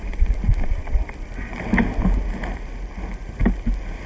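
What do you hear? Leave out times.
Handling noise on a mounted camera's microphone: a low rumble with a few scattered soft knocks and rustles.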